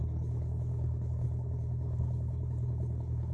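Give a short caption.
BMW 330i G20's 2.0-litre turbo four-cylinder as the car drives past.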